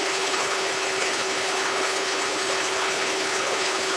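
Ford Escape's 1.5-litre EcoBoost four-cylinder idling with the hood open: a steady hum with a constant tone over an even rushing noise.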